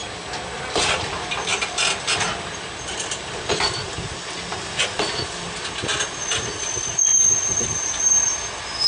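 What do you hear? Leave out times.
Container flat wagons rolling slowly behind a DE10 diesel shunting locomotive, with scattered clicks and clanks from the wheels and running gear.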